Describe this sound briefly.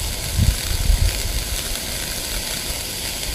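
White Bengal flare burning with a faint, steady sizzling hiss, with a few short low thumps.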